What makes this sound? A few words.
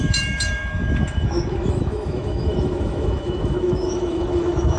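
crossing bell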